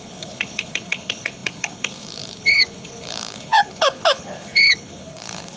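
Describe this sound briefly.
Rose-ringed parakeet calling while being stroked: a quick run of about ten sharp clicks, a few short high chirps, and two pairs of loud squawks that sweep steeply down in pitch, the loudest sounds here.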